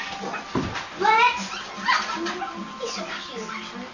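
A dog whimpering and yipping in short calls, the clearest a brief whine that rises and falls about one and a half seconds in.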